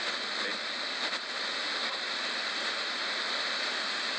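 Portable analogue radio hissing with steady static as its tuning dial is swept slowly by hand between stations, a manual-scan ghost box sweep.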